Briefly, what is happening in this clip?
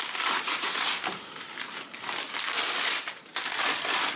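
Gift wrapping paper and tissue paper rustling and crumpling in repeated bursts as a present is pulled open by hand.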